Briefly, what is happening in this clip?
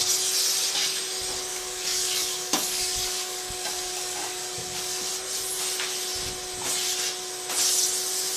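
Vacuum cleaner running steadily with a constant whine, its nozzle scraping and rubbing against the inside of a clothes dryer's front opening as it sucks up lint and debris.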